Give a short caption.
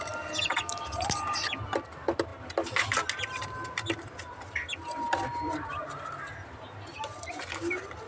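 Quail and young chickens dust-bathing in a tub of damp sand: scattered light scratching and pecking clicks, with a few soft chirps and clucks.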